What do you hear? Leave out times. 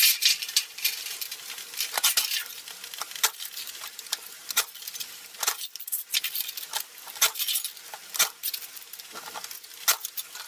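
Sheet metal rattling, scraping and clinking as it is handled and fed through a slip roll to curl it into a cylinder. Many irregular sharp clicks run over a steady hiss.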